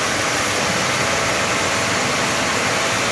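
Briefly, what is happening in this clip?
Steady hum and hiss of industrial machinery around a running disc oil skimmer.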